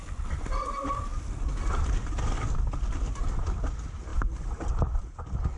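Mountain bike riding downhill on a wet trail: a steady low rumble of wind and movement on the bike-borne microphone, with knocks and rattles from the bike over rough ground.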